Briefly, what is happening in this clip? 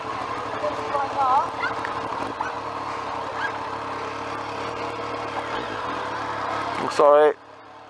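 BMW motorcycle engine running at low speed with wind and road noise on the helmet camera, over the chatter of people nearby.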